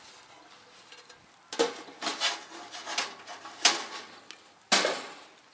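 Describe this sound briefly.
A metal bread tin knocking and clanking against the steel top of a Coleman camp oven as the baked loaf is worked out of it: a dozen or so irregular sharp metallic knocks.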